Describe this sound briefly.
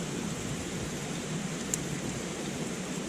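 Steady rushing of river rapids.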